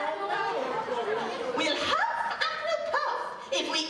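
Speech only: performers talking on a theatre stage, heard in a large hall.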